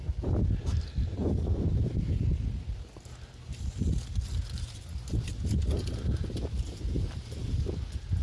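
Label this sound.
footsteps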